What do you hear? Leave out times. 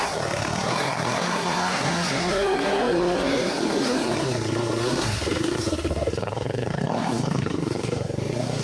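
Sport quad engine revving hard and dropping back over and over as it accelerates and throttles off through tight dirt turns. There are a few short lulls between pulls.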